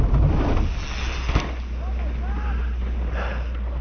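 Wind buffeting a helmet camera's microphone as a mountain bike rides fast down a dirt trail. A hard thud at the start comes from the bike landing a jump, and a sharp knock follows about one and a half seconds in. Faint voices can be heard behind.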